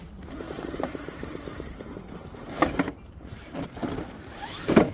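Radio-controlled rock crawler driving over rubble: its electric motor and gears whir, the whine rising near the end. Two sharp knocks of stone, about three and five seconds in, the second the loudest as a stone slides away.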